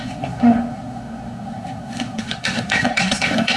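Tarot cards being handled on a table: one sharp card swish just after the start, then scattered light clicks and taps of cards being laid down near the end.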